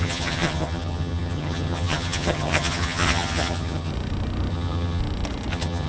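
Water sloshing and splashing at the side of a boat as a hooked bonefish is brought alongside, with scattered knocks over a low steady rumble.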